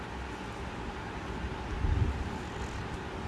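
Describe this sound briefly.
Qalam (cut calligraphy pen) nib scratching across paper in a handful of short, sharp strokes as ink letters are drawn, over a steady low background rumble.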